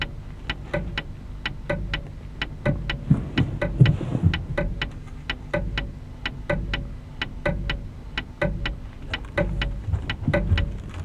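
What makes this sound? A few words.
ticking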